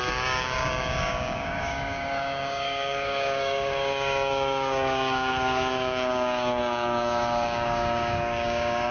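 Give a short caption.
Radio-controlled model airplane's engine and propeller droning steadily in flight.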